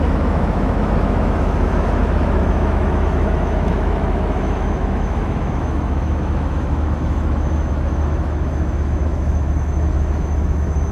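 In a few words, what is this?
train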